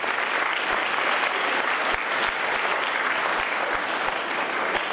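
Large audience of schoolchildren and adults clapping: steady, sustained applause.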